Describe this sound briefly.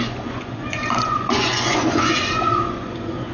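Steel ladle stirring milk payasam in a stainless steel pot, scraping round the pot with a few sharp clinks against its side. The stirring is kept up without pause so the cornflour-thickened milk does not lump or set too thick.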